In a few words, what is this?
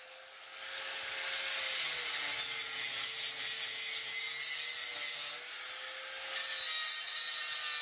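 power drill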